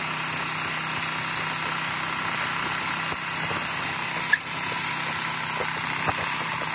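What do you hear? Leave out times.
Motorcycle tricycle under way, its small engine running steadily under road noise, heard from the sidecar.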